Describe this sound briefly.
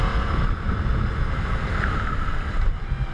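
Motorcycle engine running under way.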